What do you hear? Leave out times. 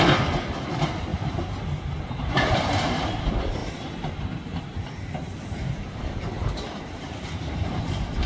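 Excavators demolishing a large building: a steady low machine rumble with several loud crashing, clattering bursts.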